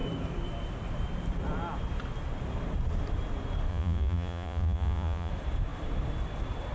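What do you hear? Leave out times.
Boeing 737-300's CFM56-3 turbofans at take-off power.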